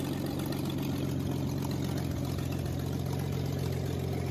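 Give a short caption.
Lincoln Zephyr flathead V12 engine on a test stand, running steadily at an even idle.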